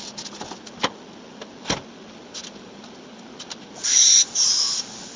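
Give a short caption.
Workshop sounds between TIG welds.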